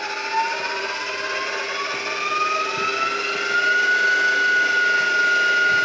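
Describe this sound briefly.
Electric stand mixer's motor whining as its speed is turned up, with the flat beater working cake batter in a steel bowl.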